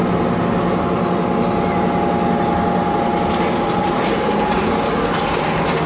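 A steady machine hum holding a low and a mid-pitched tone, with a few faint clicks in the middle seconds.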